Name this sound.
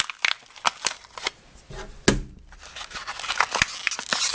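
plastic packaging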